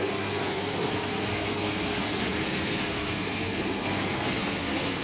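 L-bar sealer and shrink-tunnel packaging machine running: a steady mechanical whir with a low hum, even throughout.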